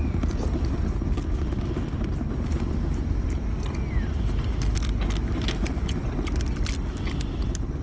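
Steady low wind rumble on the microphone, with scattered sharp clicks of biting and chewing.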